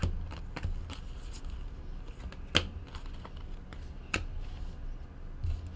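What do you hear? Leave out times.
Baseball cards being flipped through by hand: faint rustling of card stock sliding across card, with scattered sharp clicks as cards snap past one another, over a low steady hum.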